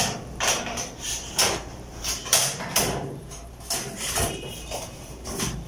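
Thin sheet-metal back panel of a clothes dryer being fitted back onto the cabinet, clattering and knocking in a series of irregular short knocks as it is handled and pushed into place.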